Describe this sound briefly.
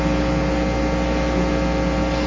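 Steady electrical hum with a faint hiss and no speech: room tone.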